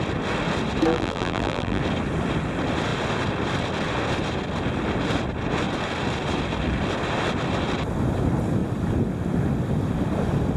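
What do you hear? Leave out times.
Sea surf washing and breaking against shoreline rocks, with wind buffeting the microphone.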